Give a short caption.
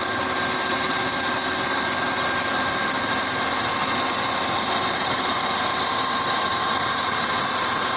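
Full-feed combine harvester running steadily while its unloading auger pours paddy grain out: a loud, even machine drone with several steady whining tones over it.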